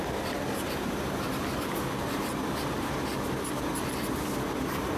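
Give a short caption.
Wooden pencil writing on lined notebook paper, scratching out words in short strokes over a steady low room hum.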